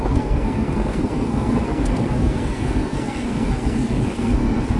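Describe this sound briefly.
Road and engine noise inside a moving taxi's cabin, a steady low rumble.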